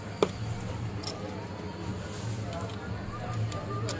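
A sharp click about half a second in and a few fainter ticks after it, from the parts of a Samsung J700H phone being handled and fitted together. A steady low hum runs underneath.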